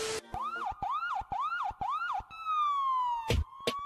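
A burst of TV-static hiss with a steady tone cuts off just after the start. Then siren-like wails rise and fall about twice a second, followed by one long falling glide, a few sharp clicks and a rising glide.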